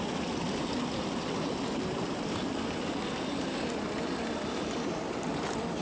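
A stream running steadily with a constant rushing hiss, and a few faint clicks.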